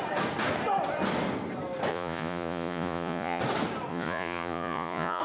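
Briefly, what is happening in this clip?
Repeated thuds of wrestlers' bodies and feet hitting a wrestling ring's mat, over crowd voices and shouting.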